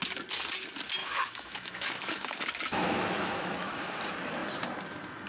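Plastic clicks and knocks from a Dyson cordless stick vacuum's clear dust bin being unlatched and knocked to empty it over a rubbish bin. About two and a half seconds in, a steady rustling noise sets in suddenly and slowly fades.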